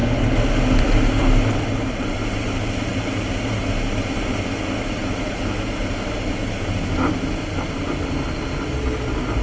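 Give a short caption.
Steady road noise of a vehicle driving along a paved road.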